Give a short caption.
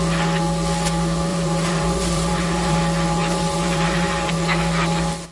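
A steady mechanical hum, like a small motor or fan running, with a few faint clicks and rubs from plastic parts being handled.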